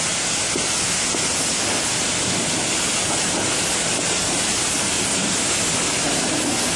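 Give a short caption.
Steady hiss of steam escaping at the cylinders of an industrial saddle-tank steam locomotive.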